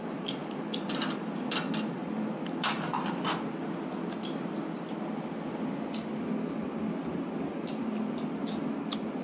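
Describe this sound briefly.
Scattered clicks and taps of chopsticks and utensils against bowls and a steel tray.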